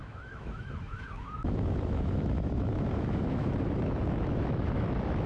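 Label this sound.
siren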